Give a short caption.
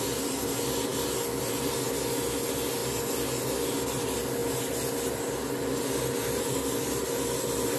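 Sandpaper rubbing on a resin model car body.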